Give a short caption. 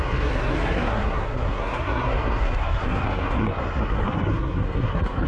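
Steady wind rush on the microphone and road noise from an electric scooter riding along a road, with a faint whine that slowly drifts in pitch.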